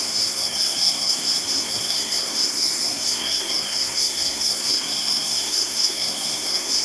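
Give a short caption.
Insects chirping steadily.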